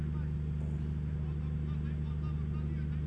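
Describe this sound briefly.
A steady low mechanical hum, like an engine or generator running.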